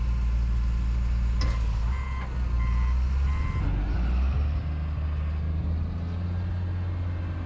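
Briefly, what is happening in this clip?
Heavy diesel machinery running: a John Deere 644K wheel loader's engine rising and falling in pitch as it scoops and loads.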